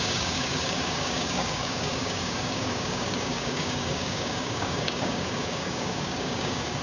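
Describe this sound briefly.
Chopped cabbage, carrot and onion sizzling in oil in a nonstick wok as they are stir-fried: a steady frying hiss with a few light clicks of the spatula.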